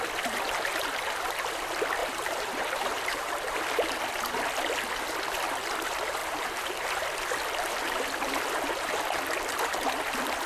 winter river night
recorded in stereo on a Zoom 5, December 2021, at night after the nearby highway was quiet, the Tsolum River, north of Courtenay BC 06:22
flow, flowing, river, water